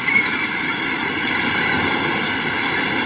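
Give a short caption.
Penguin colony ambience.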